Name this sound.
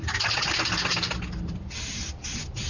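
spray can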